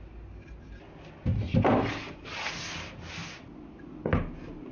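Solid pine block being handled on a hard tabletop: a sharp wooden knock as it is set down, two rubbing slides, then a second sharp knock about two and a half seconds later.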